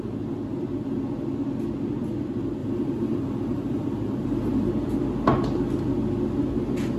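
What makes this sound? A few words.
hammer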